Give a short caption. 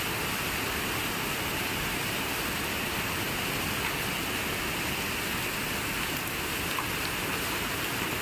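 Steady loud rushing of a swollen mountain river in flood, a torrent of muddy water pouring over rocks.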